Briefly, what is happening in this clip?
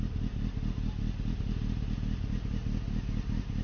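Motorcycle engine idling steadily.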